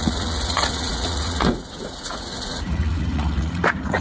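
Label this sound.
car door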